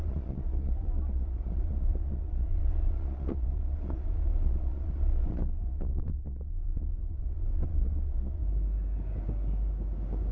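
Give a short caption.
Wind buffeting the microphone on a ferry's open deck, over the steady rumble of the ship's engines.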